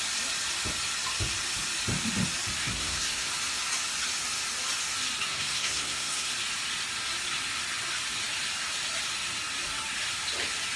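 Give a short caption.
Kitchen faucet running steadily while hands are washed under it.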